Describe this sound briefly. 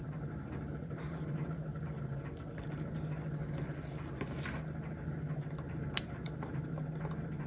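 A few light, sharp clicks of steel tweezers and tiny metal parts against a mechanical watch movement during disassembly.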